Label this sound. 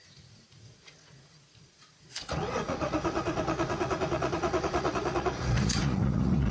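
car engine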